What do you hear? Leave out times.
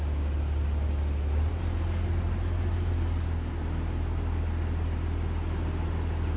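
River boat's engine running with a steady low drone.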